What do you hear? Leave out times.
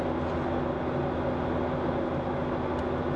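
Steady cabin noise of a Boeing 737-800 in flight: a constant rush of engine and airflow noise from its CFM56 turbofans, with a steady low hum.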